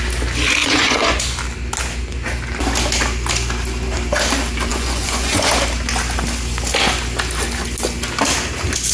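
Whole hairtail (cutlassfish) being handled and laid out by rubber-gloved hands while being counted: a string of separate wet slaps and slithers of fish bodies against each other and the floor, over a steady low hum.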